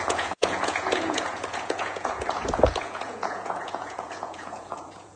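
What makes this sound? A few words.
applause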